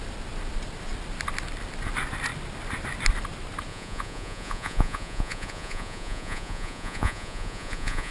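Scattered scuffs, scrapes and sharp little clicks of a rock climber moving on sandstone: chalked hands and rock shoes shifting on the rock, with a few sharper knocks about a third, halfway and three quarters of the way through.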